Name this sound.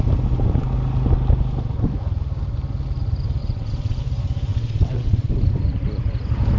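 motorbike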